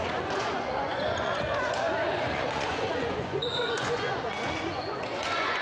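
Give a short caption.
Badminton rally.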